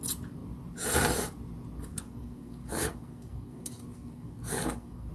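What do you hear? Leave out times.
Ramen noodles being slurped in a series of short, noisy draws, about six in all, with a few small clicks between them.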